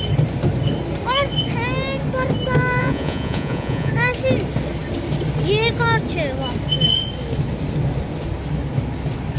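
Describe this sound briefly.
A moving vehicle's steady low rumble.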